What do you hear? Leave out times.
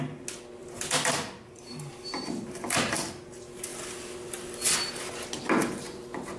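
Hand scraping at the edge of a fiberglass car door.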